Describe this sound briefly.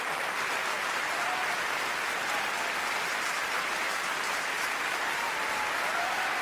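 Large audience applauding steadily, with a few faint voices calling out over the clapping.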